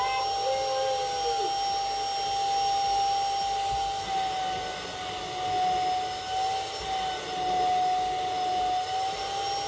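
Canister vacuum cleaner running steadily, its motor giving a strong high whine that wavers slightly in pitch over a rushing of air.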